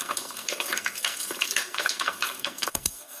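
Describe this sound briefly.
Kitchen food-preparation handling.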